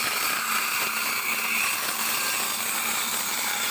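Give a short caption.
Bandsaw running and cutting a wooden spoon blank: a continuous saw whine with a steady motor hum.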